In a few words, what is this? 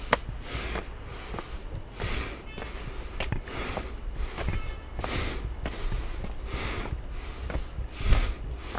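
breathing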